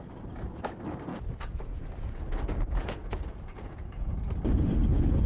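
Strong wind buffeting the microphone on a sailboat under way, with scattered sharp knocks and clicks. About three-quarters of the way through, the wind noise jumps suddenly to a much louder low rumble.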